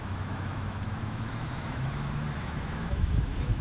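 Traffic rumble from a busy road, with a vehicle engine's low hum that rises in pitch about halfway through. Wind buffets the microphone near the end.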